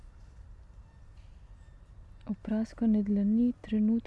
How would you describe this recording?
opraskane dlani, trenutki brezskrbnega, sladkega veselja, v tišini znotraj, v hrupu korakov mestnega vrveža, kje si danes, tišina? najboljša moja, gosto se sipaš nad praprotjo visokega poletja